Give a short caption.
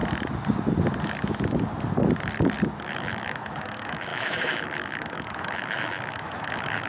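Fishing reel being cranked, a fast, even ratcheting click from its gears, with a few light knocks from handling the rod.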